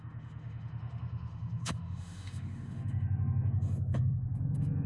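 A motor vehicle's engine rumbling steadily, growing louder about three seconds in. Two sharp knocks sound over it, one about two seconds in and one about four seconds in.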